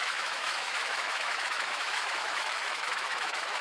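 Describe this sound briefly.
Steady rushing of the slipstream and engine of an open-cockpit light aircraft in flight, an even hiss-like noise with no change in pitch or level.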